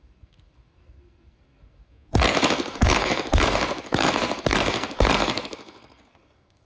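Six handgun shots fired in quick succession, a little over half a second apart, each with a short echo trailing off after it.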